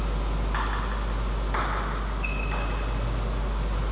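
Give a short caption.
Table tennis ball clicking off the bats and the table during rallies, in bursts of quick sharp clicks, over a steady low hum in the hall.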